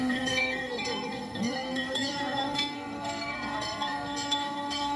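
Many bells ringing together during an aarti, struck over and over so that their ringing tones overlap in a continuous jangle.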